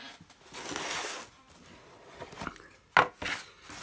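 Cardboard model-locomotive boxes handled on a work table. There is a rustling scrape about a second in as a box is slid and opened, then a sharp knock a little after three seconds, the loudest sound, followed by a smaller knock.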